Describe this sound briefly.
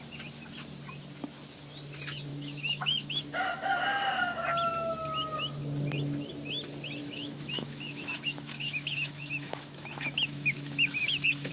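A brood of turkey poults peeping.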